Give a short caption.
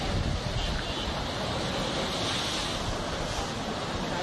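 Sea waves surging and breaking in a steady rushing noise, with wind buffeting the microphone.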